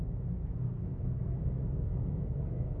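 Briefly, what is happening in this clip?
Cabin sound of a 2018 Mitsubishi Space Star 1.2's three-cylinder engine and tyres at high Autobahn speed: a steady drone.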